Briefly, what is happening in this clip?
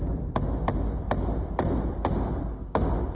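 Hammer driving a long finish nail through a door jamb into the framing.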